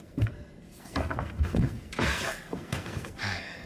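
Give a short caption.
A man's movements.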